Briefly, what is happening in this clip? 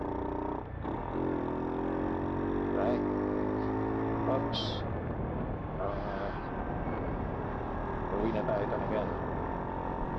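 Rusi Mojo 110 motorcycle's small 110 cc engine running on the road amid steady rushing noise.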